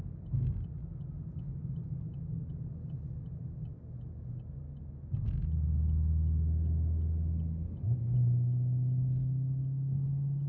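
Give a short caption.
Chevrolet Camaro's engine running under way, heard from inside the cabin over road noise.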